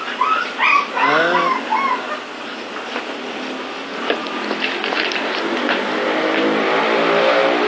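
A vehicle engine on the street outside hums steadily, growing louder from about four and a half seconds in as it approaches. A few sharp clicks come through, and near the start there are some short sliding voice-like calls.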